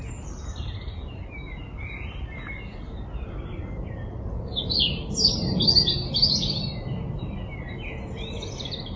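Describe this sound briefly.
Several birds singing and calling in short, scattered chirps, over a steady low background noise.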